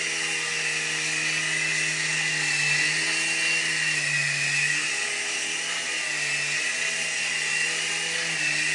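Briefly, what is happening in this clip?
Night Hunter micro RC helicopter's small electric motors whining and its two rotors buzzing in flight, the pitch rising and falling again and again.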